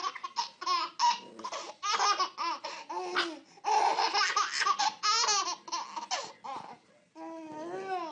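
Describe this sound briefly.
Baby laughing hard in repeated high-pitched bursts and squeals, with brief pauses between fits.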